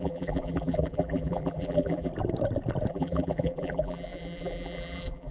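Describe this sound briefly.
Underwater ambience picked up through a submerged camera.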